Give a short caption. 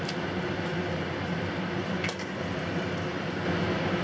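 Water bubbling at a boil in a wide pan as asparagus tips are dropped in to parboil: a steady bubbling.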